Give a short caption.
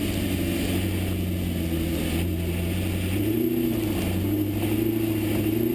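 Audi R8's mid-mounted V8 FSI engine revving up and down repeatedly under load, its pitch rising and falling again and again.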